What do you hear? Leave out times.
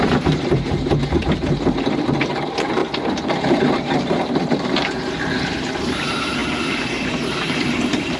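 Water and trapped air rushing and sputtering through an RV water heater's newly fitted check valve and plumbing as the tank fills.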